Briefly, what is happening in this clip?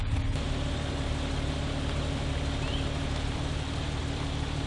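Steady rush of floodwater pouring over a lake spillway.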